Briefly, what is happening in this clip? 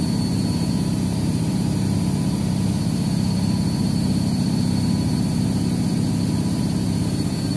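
Proline front-loading washing machine spinning.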